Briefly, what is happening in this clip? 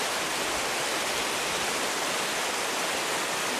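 A fast mountain river rushing over rocky riffles and rapids: a steady, unbroken rush of water.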